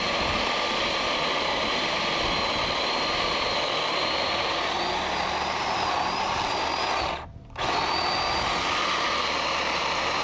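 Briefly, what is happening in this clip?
Battery-powered electric chainsaw running as it cuts into a tree trunk: a steady high motor whine with the chain rasping through the wood.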